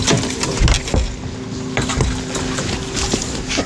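Several sharp knocks and thumps as a person moves about on a bass boat deck, at the open livewell and across to the console seat, with a steady low hum running underneath.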